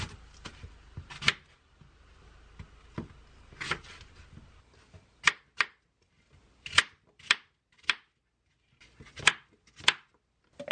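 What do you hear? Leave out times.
Kitchen knife cutting an apple and kale leaves on a wooden cutting board, the pieces dropped into a clear jar: irregular sharp taps and clicks.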